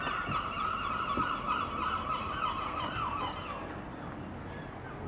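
A flock of birds calling together, a dense mass of overlapping calls that fades out about four seconds in.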